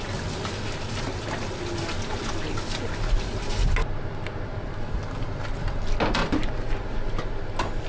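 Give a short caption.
Pork and vegetables sizzling as they are stirred in a pot for pork miso soup (tonjiru).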